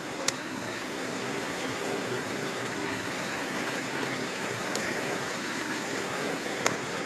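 Steady rushing of a river's water running over shallows, with a couple of faint ticks about half a second in and near five seconds.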